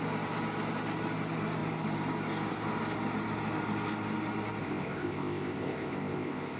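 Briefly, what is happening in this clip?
Tractor engine running steadily under load, driving a PTO forage harvester that chops standing maize for silage and blows it into a trailer.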